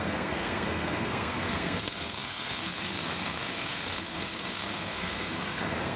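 Electric arc welding: the arc strikes about one and a half seconds in, runs with a steady high hiss for about four seconds, then cuts off. Steady machine noise of the shop lies under it throughout.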